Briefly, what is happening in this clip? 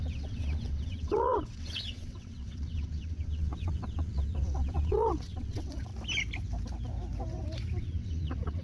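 Chickens clucking while feeding.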